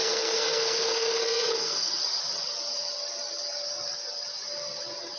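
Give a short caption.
Scroll saw running through a short trim cut in plywood: a steady hiss over a held hum.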